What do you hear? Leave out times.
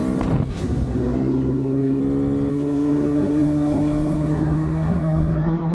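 Motorcycle engine running at road speed, its pitch holding steady for long stretches and rising and falling as the throttle is worked.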